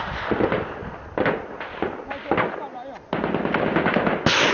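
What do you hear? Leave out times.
Sustained gunfire.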